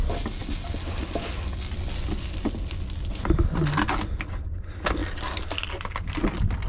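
Rice sizzling in a hot frying pan while a wooden spoon stirs and scrapes through it. About three and a half seconds in this gives way to a spatula scraping and clicking against a foil tray.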